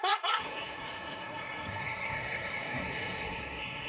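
Steady outdoor ambience with a constant high insect trill, opened by a quick run of four short, arching pitched calls that stop about half a second in.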